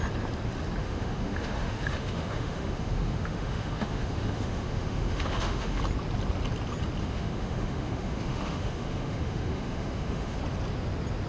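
Steady wind buffeting the microphone, with a few short, brighter rustling sounds on top, the loudest about five and a half seconds in.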